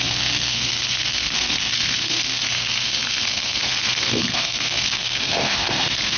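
Steady, dense hiss of falling water, with a couple of faint voices calling out about four and five and a half seconds in.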